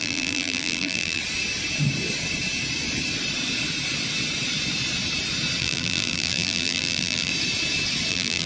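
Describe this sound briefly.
A four-head CNC wood copy lathe running and cutting wooden spindles, giving a steady, loud machine noise with a constant high whine.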